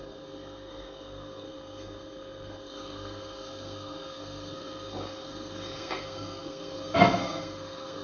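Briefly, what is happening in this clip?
Kitchen work sounds.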